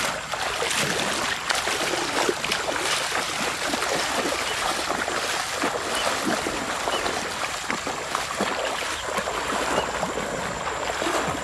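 Repeated splashing of feet wading through shallow river water, over a steady wash of moving water.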